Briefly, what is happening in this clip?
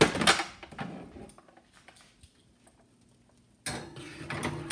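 Metal baking pans clanking and scraping against a wire oven rack as they are put into the oven.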